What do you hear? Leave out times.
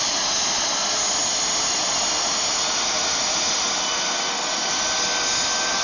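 Air ambulance helicopter's turbine engines and rotor running on the ground: a loud, steady whine whose tones rise slowly in pitch as the engines spool up for take-off.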